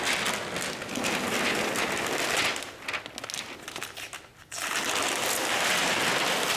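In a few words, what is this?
masking paper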